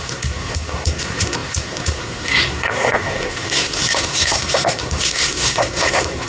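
Garlic cloves being crushed on a flat grinding stone with a hand-held cylindrical pestle: sharp knocks about three a second, then denser crunching and scraping from about two and a half seconds in.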